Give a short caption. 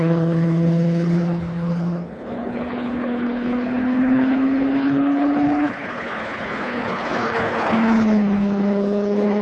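BMW E30 SRT hillclimb race car engine running hard under load. The note holds high and fairly steady, with several short breaks and drops as the car is driven through gear changes and lifts while it passes close and pulls away up the hill.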